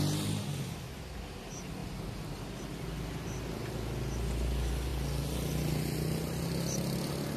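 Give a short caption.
Street traffic.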